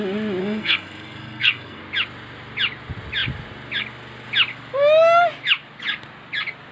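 A four-week-old black-naped oriole fledgling calling over and over in short, downward-sliding notes, about two a second. One louder, longer note comes about four and a half seconds in.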